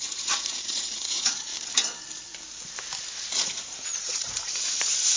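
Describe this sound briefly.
Beef liver and sheep's tail-fat skewers sizzling over hot coals, with sharp crackles throughout.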